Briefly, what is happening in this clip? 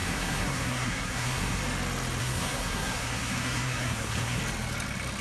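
Farm tractor engine running steadily as the tractor travels.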